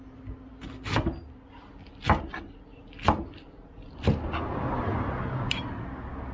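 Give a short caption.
Kitchen knife chopping pineapple on a wooden cutting board.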